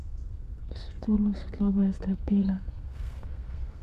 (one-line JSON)
{"title": "walking poems, Slovenia - walking poems", "date": "2012-09-02 18:23:00", "description": "late summer ambience while walking the poem", "latitude": "46.43", "longitude": "15.66", "altitude": "264", "timezone": "Europe/Ljubljana"}